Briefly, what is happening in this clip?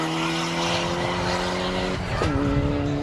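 A Seat Leon FR and a Volkswagen Golf GTI launching from a drag-race start at full throttle.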